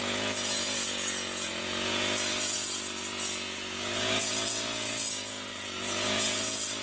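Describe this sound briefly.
Four-stroke brush cutter fitted with a circular saw blade, running at high throttle and cutting into thick shrubs.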